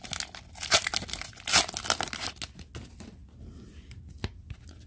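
A hockey card pack's wrapper being torn open and crinkled: a run of crackly tears over the first three seconds, then quieter handling with a single sharp click.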